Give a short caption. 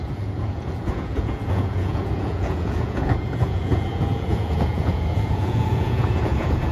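Hiroshima Electric Railway Green Mover Max articulated low-floor tram passing on street track.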